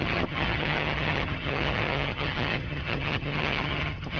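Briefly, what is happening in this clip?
Wind buffeting the microphone of a camera riding on a moving bicycle: a loud, steady, deep rush.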